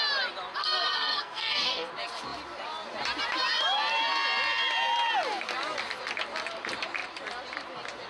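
Cheerleaders' young high voices chanting a cheer in short rhythmic phrases, then one long held shout about three seconds in, followed by a run of claps.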